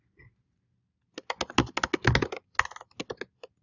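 Typing on a computer keyboard: a quick, irregular run of keystrokes starting about one and a half seconds in, as the words "ORDER BY" are keyed in.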